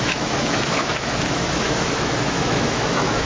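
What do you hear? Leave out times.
Steady kitchen background noise.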